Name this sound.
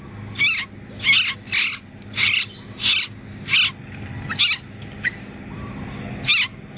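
nestling bird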